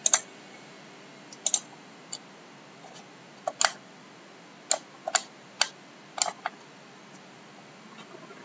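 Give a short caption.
About a dozen short, sharp computer mouse clicks at irregular intervals, some in quick pairs like double-clicks, over a faint steady hiss.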